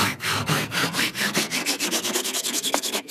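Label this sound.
handsaw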